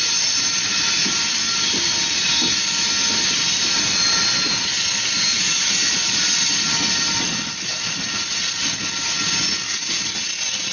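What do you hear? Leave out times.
Coal train gondola cars rolling past with a steady rumble and clatter of wheels on rail.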